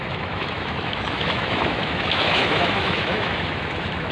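Steady wind noise and sea waves washing against a rock breakwater, with a swell of surf noise about two and a half seconds in.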